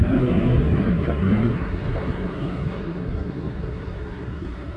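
Watercraft engine running offshore, its pitch rising and falling for the first couple of seconds and then fading, over a steady wash of wind and surf.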